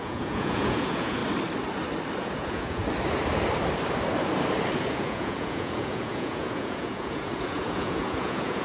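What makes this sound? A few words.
ocean waves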